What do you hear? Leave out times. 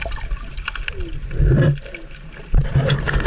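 Water rushing and gurgling against a submerged camera as a diver swims over a shallow reef.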